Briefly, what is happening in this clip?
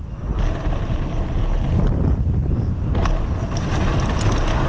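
Wind buffeting a helmet-mounted camera's microphone as a mountain bike runs fast down a dirt trail, with a rushing hiss of tyres on dirt and a few sharp knocks from the bike.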